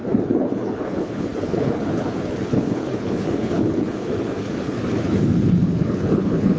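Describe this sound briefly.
Thunderstorm: a long, continuous roll of thunder rumbles and swells, over the steady hiss of heavy rain.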